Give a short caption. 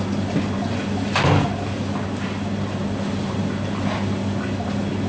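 A steady low hum with a few sharp knocks off-camera.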